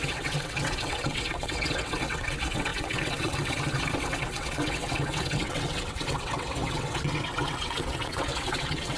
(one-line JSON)
{"title": "madonna del lago, water source fountain", "date": "2009-07-15 10:34:00", "description": "a water fountain providing water from a natural water source\nsoundmap international: social ambiences/ listen to the people in & outdoor topographic field recordings", "latitude": "44.12", "longitude": "7.99", "altitude": "1025", "timezone": "Europe/Berlin"}